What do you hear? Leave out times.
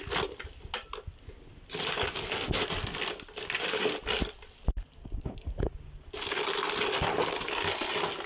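Brown paper packaging being torn open and crumpled by hand, in irregular bursts of rustling and ripping with short pauses between.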